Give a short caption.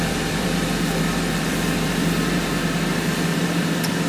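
Steady hum of a car's engine and cabin, heard from inside the car.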